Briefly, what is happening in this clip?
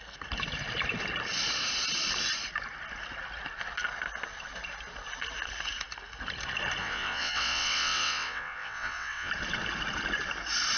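Scuba diver breathing through a regulator underwater.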